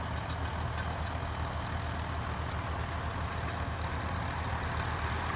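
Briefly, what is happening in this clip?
A John Deere utility tractor's diesel engine running steadily at low revs while it pulls a mounted plough, a constant low hum.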